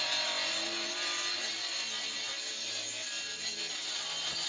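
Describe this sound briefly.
Homemade mini table saw, a 775 DC motor driving a small cutting blade, running and sawing through a thin board fed against the fence. It is a steady whine whose pitch repeatedly dips and recovers as the blade bites.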